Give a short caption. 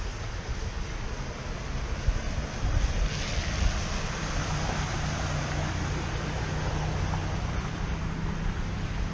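Wind buffeting the microphone over a steady wash of water noise.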